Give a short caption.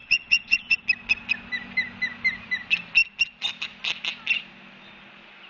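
Osprey calling.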